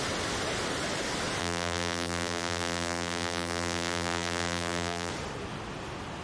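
Iguaçu Falls waterfall's steady, dense roar of falling water. About five seconds in it cuts to a quieter, duller background hiss.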